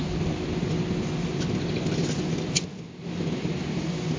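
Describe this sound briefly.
Jet airliner cabin noise during taxi: a steady engine hum heard from inside the cabin.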